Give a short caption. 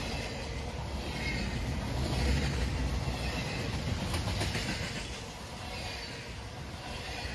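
Double-stack intermodal container cars rolling past at close range: steel wheels rumbling and clattering over the rail joints, the sound swelling and easing as the cars go by.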